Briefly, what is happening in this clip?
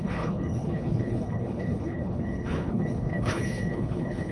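AED training unit's CPR metronome beeping, a steady run of short, evenly spaced high beeps that pace chest compressions after the shock has been delivered.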